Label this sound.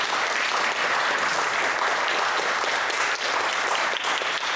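applause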